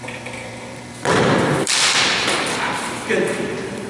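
Two sharp strikes about half a second apart, practice broadswords clashing in an exchange, each ringing out and fading slowly in the echoing gym hall.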